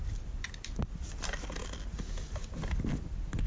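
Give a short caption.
Scattered clicks and knocks of an airsoft M4 rifle's parts being handled and worked apart by hand.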